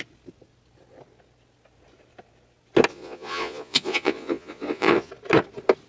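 Hard plastic tool case being closed and its latches snapped shut: a series of sharp plastic clicks and knocks starting about two and a half seconds in, the first one the loudest.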